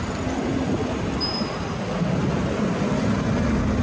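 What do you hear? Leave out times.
Night street traffic noise.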